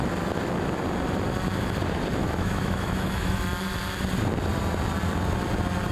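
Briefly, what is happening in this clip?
Electric motors and propellers of a radio-controlled camera drone, heard close up from its onboard camera.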